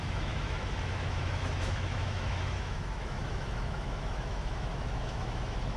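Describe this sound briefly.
Semi-truck driving, heard from inside the cab.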